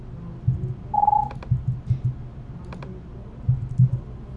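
Computer keyboard keys tapped and clicked at an irregular pace as numbers are typed into a software settings field.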